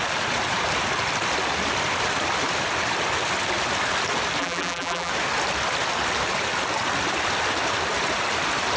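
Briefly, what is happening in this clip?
Running water of the Mississippi River rushing steadily.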